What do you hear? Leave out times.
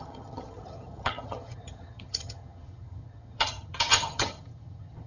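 Scattered metal clicks and clinks as the front brake caliper's mounting bolts and a hand tool are handled and started by hand.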